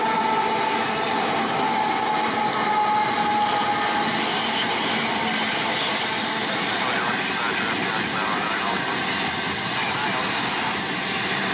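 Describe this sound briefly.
Double-stack intermodal freight train rolling past: a steady rumble of wheels on rail.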